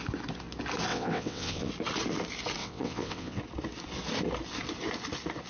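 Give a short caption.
Crinkling and rustling of packaging as hands work open a trading-card tin, with scattered sharp clicks and knocks.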